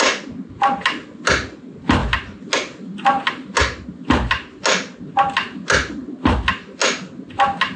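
Buttons on a Roland CR-78 drum machine being pressed over and over as bass drum steps are entered into a pattern. Each press gives a sharp click, about two or three a second, and several come with a low thump.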